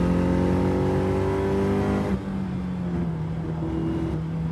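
Honda S2000 four-cylinder engine in an AE86 Corolla, heard from inside the cabin while driving. The engine note climbs steadily under throttle, then drops away abruptly a little over two seconds in and settles into a lower, steady drone. This is a road test after the differential rebuild.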